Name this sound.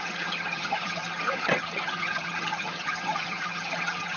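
aquarium filter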